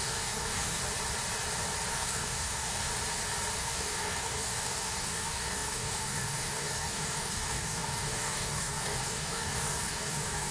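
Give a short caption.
Semi-truck's diesel engine running steadily, heard from inside the cab.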